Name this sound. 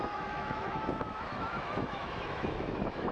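amusement ride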